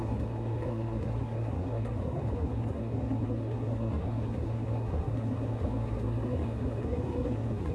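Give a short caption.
A large vehicle's engine running steadily close by: a loud, even low drone with a constant hum that neither rises nor falls.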